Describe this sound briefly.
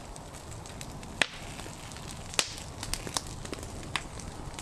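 Wood campfire crackling.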